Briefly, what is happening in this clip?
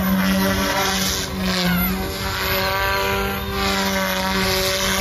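Mikado Logo 200 electric RC helicopter flying aerobatics: a steady motor-and-rotor drone whose pitch wavers as it manoeuvres, with repeated swishing surges of the rotor blades.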